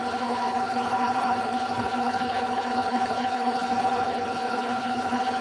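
Steady electrical hum of running laser lab equipment: several held tones layered together, unchanging, with a brief faint high sound near the start.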